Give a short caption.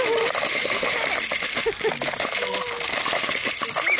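Domestic ducks feeding together from a plastic bowl of grain: a fast, busy clatter of bills dabbling in the feed, mixed with quacks and squeaky calls.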